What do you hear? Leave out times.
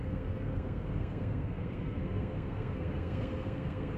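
Steady cabin noise of a jet airliner in flight: the even rush of its turbofan engines and airflow, heard from inside the cabin, with a steady hum held under it.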